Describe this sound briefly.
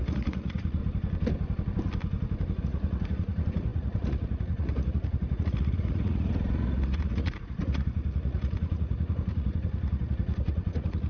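Motorcycle engine running at low revs as the bike rides down a rough, rocky dirt trail, with frequent knocks and rattles as it jolts over stones.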